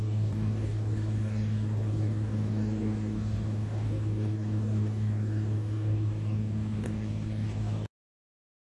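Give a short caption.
Light propeller aircraft's piston engine droning steadily, heard inside the cabin.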